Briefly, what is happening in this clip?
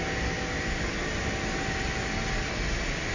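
Steady hum of running machinery, with a low rumble and a few faint steady tones that come and go.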